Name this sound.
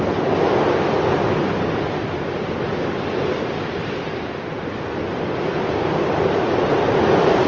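waves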